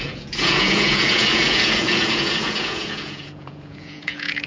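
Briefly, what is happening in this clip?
Electric hose reel on a self-service aviation fuel pump rewinding the fuel hose.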